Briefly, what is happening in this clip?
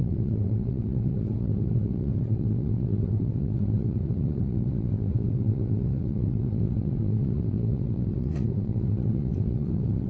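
Steady cabin noise of an Airbus A330-300 heard from a window seat over the wing during descent: a deep, even rumble of engines and airflow, with a few faint ticks.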